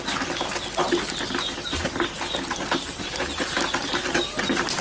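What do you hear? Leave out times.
Flock of six-week-old Muscovy ducklings peeping and chirping without pause.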